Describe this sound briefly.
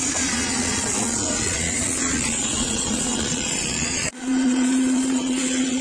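Steady drone of a motor on concrete-pouring machinery running at a constant pitch.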